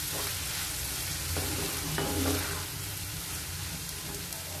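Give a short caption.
Pork, onion and cabbage momo stuffing sizzling steadily as it fries in a pan.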